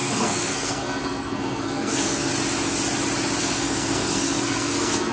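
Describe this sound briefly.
Compressed-air spray gun hissing steadily as it sprays wood finish, with an air compressor running underneath as a steady hum.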